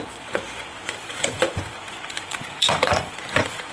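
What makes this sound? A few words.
battery pack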